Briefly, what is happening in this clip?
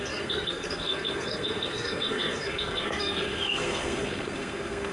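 Birds chirping and singing, a dense run of short, quick, falling notes repeated throughout, faint over a steady low hum.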